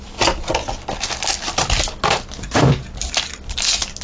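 Crinkling and tearing of trading-card packaging as a Bowman Chrome hobby box is opened and a foil card pack is taken out: a string of irregular crackles and rustles, the sharpest snap nearly three seconds in.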